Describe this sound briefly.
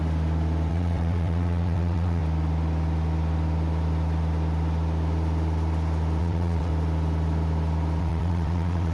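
TimberKing 2020 bandsaw sawmill running with a steady engine drone while the band blade cuts through a log.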